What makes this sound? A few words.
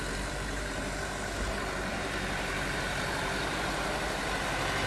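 floodwater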